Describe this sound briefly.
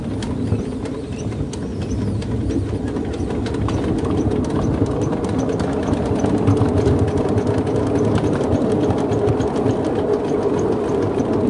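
Miniature live-steam locomotive running along its track, its exhaust chuffing and wheels clattering in a fast, steady rhythm.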